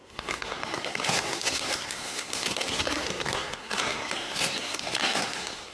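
Paper being folded and unfolded, crinkling and crackling in a dense run of irregular crackles, with a short lull near the start.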